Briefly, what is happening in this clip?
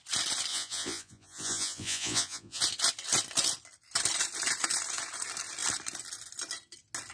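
Foil wrappers of chocolate coins crinkling and tearing as they are handled and unwrapped, in irregular bursts with short pauses, with now and then a light clink of coins.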